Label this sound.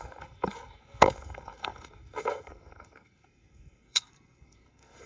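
knife tapping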